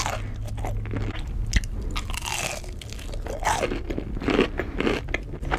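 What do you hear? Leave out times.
A person biting and chewing breaded fried fish and shrimp.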